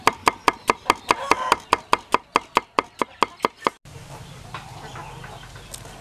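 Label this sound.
knife chopping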